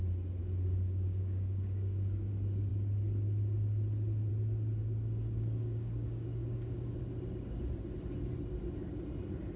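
Cabin noise of a Boeing 737-700 taxiing: a steady low drone from its CFM56 engines at taxi power over the rumble of the wheels on the taxiway, the drone easing off about seven and a half seconds in.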